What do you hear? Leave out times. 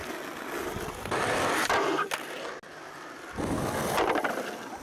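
Skateboard wheels rolling on parking-lot asphalt and the board scraping along a parking curb in two louder spells, with a few sharp clacks of the board.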